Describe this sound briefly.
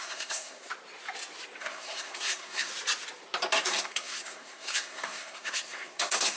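Dishes being hand-washed in a stainless steel sink: a thin glass and wooden spoons and chopsticks clink and knock as they are scrubbed with a sponge in rubber-gloved hands, with a few sharper knocks. Later comes a stretch of steady scrubbing as the sponge is rubbed over the steel basin.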